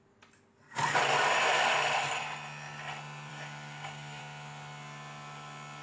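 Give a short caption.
A few clicks from the Thermomix's selector dial.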